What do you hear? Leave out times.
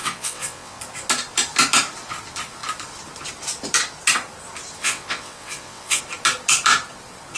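Irregular small clicks and ticks of a precision screwdriver driving screws into a laptop's copper heatsink on the motherboard.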